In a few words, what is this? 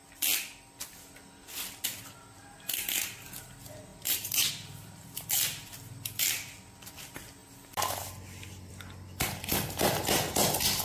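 mortar and pestle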